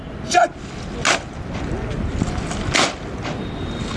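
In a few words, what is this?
military parade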